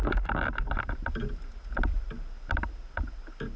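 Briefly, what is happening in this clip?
Water sloshing and knocking against a plastic fishing kayak's hull, with many sharp knocks and clatter of gear on the boat and a low wind rumble on the camera microphone.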